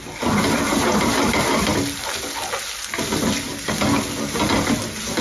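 Chopped onions sizzling in hot oil in a metal frying pan as a spatula stirs and scrapes them around, starting about half a second in with a brief lull around three seconds in.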